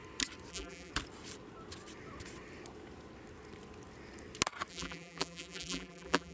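Handling noise from a handheld camera: scattered light clicks and taps, the sharpest about four and a half seconds in, over a faint steady hiss.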